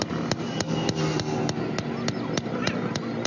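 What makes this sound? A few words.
hammer on anvil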